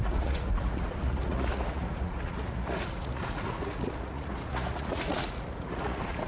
København K, København, Danemark - Bridge
Water near Inderhavnsbroen, Zoom H6